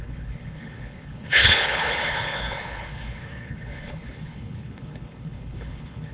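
A man's heavy breath out close to the microphone, starting suddenly about one and a half seconds in and fading over a second or so. A few faint clicks follow near the end.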